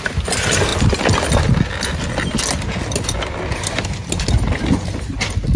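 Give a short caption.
A western saddle and its tack being handled and set on a horse's back: irregular clinks of buckles and stirrup hardware, knocks and low thumps.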